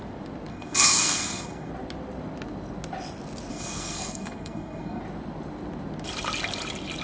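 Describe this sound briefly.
Raw rice being washed by hand in a pot of water: water swishing and splashing in several short bursts.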